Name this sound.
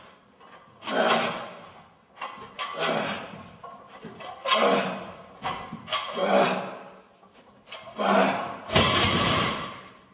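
man grunting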